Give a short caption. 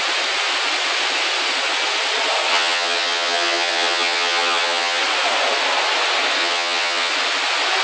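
Steady hiss of machinery noise in a factory hall.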